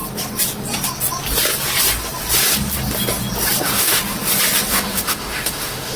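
Irregular light clicks and rustles, the loudest about two and a half seconds in, over a faint low steady hum.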